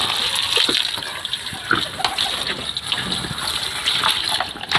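A stream of running water pouring onto guavas in a plastic colander as hands turn and rub the fruit to wash it. It makes a steady splashing rush with irregular sharp splashes and knocks.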